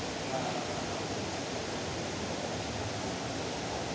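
Steady rushing hiss of aquarium aeration and filtration: air bubbling up through the tank water.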